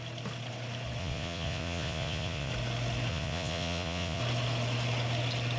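Old metal-cutting bandsaw, fitted with a new belt and blade, running and cutting through steel square tubing: a steady motor hum under a rough cutting noise that grows gradually louder.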